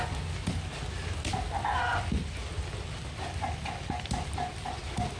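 A rock striking the top of a thin stake, driving it into wet soil: a series of sharp knocks at uneven intervals of about a second.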